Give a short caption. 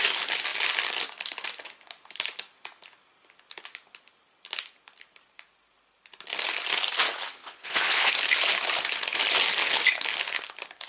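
Sealed clear plastic bags of Lego pieces crinkling as they are picked up and handled, in four long stretches with short pauses between them and a few scattered light clicks in the pauses.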